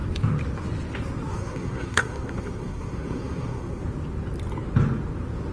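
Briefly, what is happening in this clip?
Footsteps on a tile floor and light knocks of a handheld camera being carried through a room.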